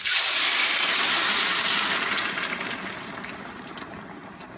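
Blended green tomatillo salsa poured from a blender jar into a hot stainless steel pot of browned pork ribs and their fat, hissing loudly as it hits and dying down after about three seconds. The liquid is deglazing the caramelized browning on the bottom of the pot.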